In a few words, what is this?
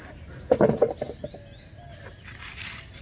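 rooster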